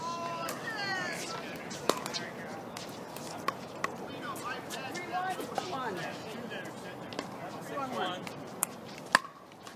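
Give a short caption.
Pickleball paddles striking a hard plastic ball in rallies.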